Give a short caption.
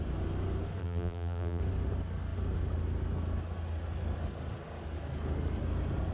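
Quad ATV engine running steadily across sand, with a strong low rumble.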